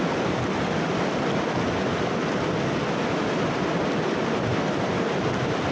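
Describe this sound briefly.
Steady rush of a shallow mountain trout stream running over rocks and riffles.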